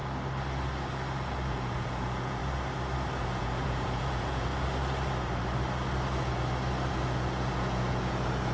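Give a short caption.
Diesel engine of a JCB backhoe loader running steadily under load as it pushes a heap of soil with its front bucket, growing louder as the machine comes closer.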